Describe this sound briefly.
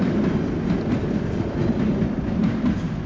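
Double-deck electric passenger train passing close by, its wheels clicking over the rail joints.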